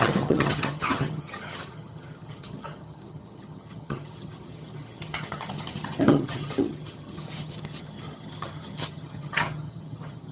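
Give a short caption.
Dogs play-fighting.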